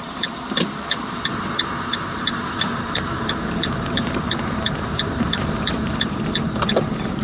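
Car driving on an unpaved dirt road: a steady low rumble of engine and tyres. Over it runs a regular high ticking, about three a second, that fades after the first few seconds, and there are two sharp knocks, one near the start and one about seven seconds in.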